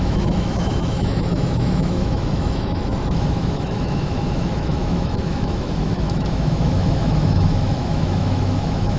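Steady low background rumble with a faint constant hum running under it.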